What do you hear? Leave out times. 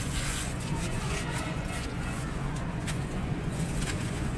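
A lump of dry red dirt crunching and crumbling as hands squeeze and break it close to the microphone, with loose soil trickling down. Several sharp cracks stand out through the steady gritty crackle.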